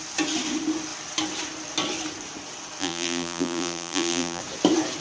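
A spatula scraping and stirring ground spice paste that sizzles in a wok on high heat, the water in the paste cooking off as it fries down. The strokes come roughly once a second over a steady sizzle.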